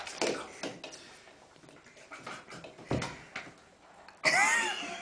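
Knocks and handling noises against a bathtub in a small, echoing bathroom, with a dull thump about three seconds in and a short burst of high-pitched voice near the end.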